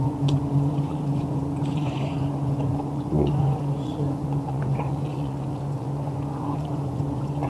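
Small boat's motor running with a steady low hum, with a few faint clicks and knocks on top.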